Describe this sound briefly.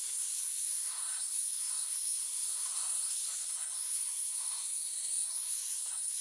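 Electric drill spinning a foam buffing pad against car paint with rubbing compound, buffing out a scratch; a faint motor whine that wavers up and down in pitch as the load changes.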